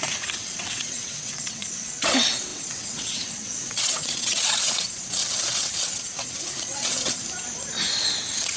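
Leaves and firewood rustling and crinkling as a pot is set on a wood fire, with a short burst about two seconds in, a longer burst about four seconds in, then scattered light knocks and crackles.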